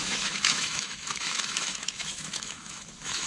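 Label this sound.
dry leaves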